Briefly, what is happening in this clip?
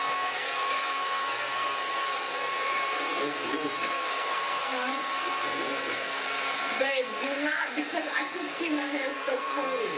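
Handheld blow dryer running steadily, a constant rush of air with a thin high whine on top.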